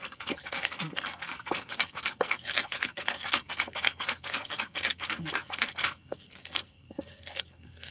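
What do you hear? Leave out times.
Pestle (ulekan) crushing and grinding garlic in a cobek mortar for sambal.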